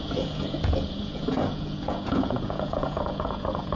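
A pan of deglazed meat juices bubbling and crackling as it reduces on an induction hob, with a few sharp utensil knocks and a steady low hum underneath. The crackling quickens into a fast run of small ticks in the second half.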